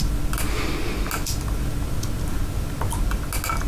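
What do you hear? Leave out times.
Computer mouse clicking: about eight short, sharp clicks, irregularly spaced, over a steady low hum.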